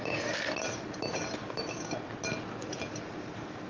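White ceramic plate clinking and scraping against the rim of a mixing bowl as shredded green mango is tipped off it: about half a dozen light clinks in the first two and a half seconds, then only soft handling noise.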